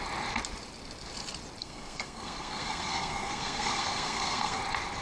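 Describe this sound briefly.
Bicycle being ridden over rough off-road ground, heard through a head-mounted action camera.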